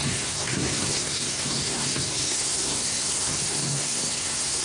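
Kitchen faucet running steadily into a stainless steel sink while hands are rinsed under the stream.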